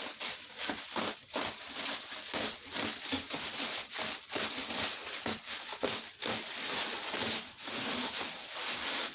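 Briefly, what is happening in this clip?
Clear plastic stretch wrap being cut with a small knife and pulled away, crinkling and crackling in a continuous run of irregular crackles.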